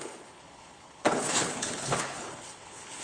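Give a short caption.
Cardboard parts boxes being handled and slid into the drawers of a plastic storage cart: scuffing and rustling with a few sharp knocks, and short pauses between them.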